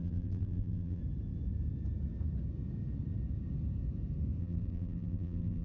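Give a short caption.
Airliner's jet engines spooling up for takeoff, heard from inside the cabin.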